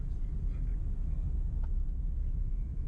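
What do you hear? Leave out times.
Steady low rumble of a Suzuki Alto Lapin kei car driving, heard inside the cabin: road and tyre noise with its small three-cylinder engine.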